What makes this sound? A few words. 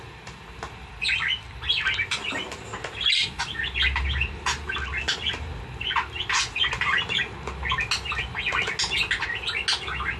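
budgerigar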